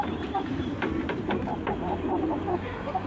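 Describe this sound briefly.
A flock of young Light Brahma chickens calling softly as they forage.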